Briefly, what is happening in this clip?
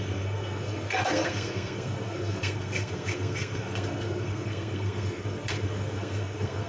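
Dishes being washed by hand in a stainless steel sink.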